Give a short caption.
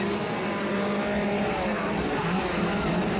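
Several chainsaws running and revving together, a steady engine din with wavering pitch, mixed with the voices of the crowd.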